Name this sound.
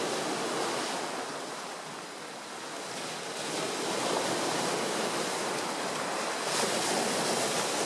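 ocean waves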